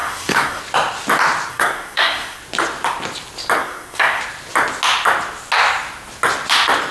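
Table tennis rally: a celluloid-type ball clicking off the bats and the table, about three hits a second at an uneven pace, each click with a short echo. The bats are faced with pimpled rubbers, short attacking pips against long defensive pips. The hits stop just before the end.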